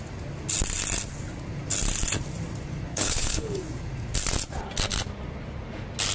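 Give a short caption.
Stick (arc) welding.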